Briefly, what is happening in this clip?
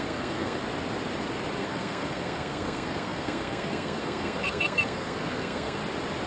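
Steady hiss and rush picked up by a GoPro camera mounted on the outside of a rocket in flight.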